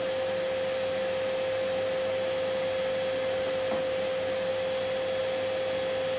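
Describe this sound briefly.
Table saw ripping a walnut block into 20 mm square pen blanks. A steady motor hum runs first.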